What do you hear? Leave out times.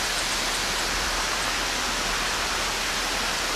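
Steady, even rush of a distant waterfall.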